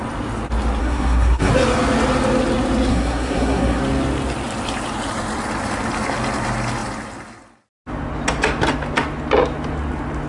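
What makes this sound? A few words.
simmering pan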